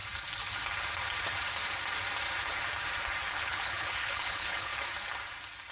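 Audience applause after a wind band performance ends, a steady crackle of many hands clapping that fades out near the end, heard on a worn, degraded tape recording.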